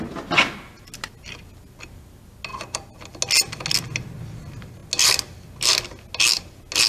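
Hand ratchet wrench clicking as it turns a mounting bolt of a motorcycle's rear brake master cylinder: a few loose clicks at first, then five regular ratcheting strokes about half a second apart.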